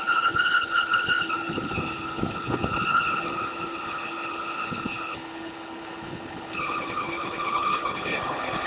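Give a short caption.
Orbital sander with 400-grit paper running against a fiberglass boat hull's gel coat, scuffing it so paint will adhere.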